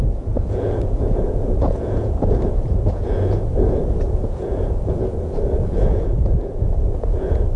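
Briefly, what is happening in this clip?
Wind buffeting the microphone of a camera moving along a dirt trail: a steady low rumble.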